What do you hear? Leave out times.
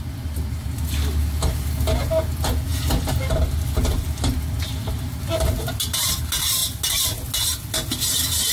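Egg frying and sizzling in hot oil in a stainless-steel wok, with a metal spatula scraping and clicking against the pan as the egg is broken up and scrambled.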